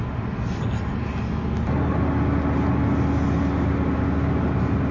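Steady road and engine noise inside a car's cabin at highway speed, growing slightly louder. A steady hum tone joins about two seconds in.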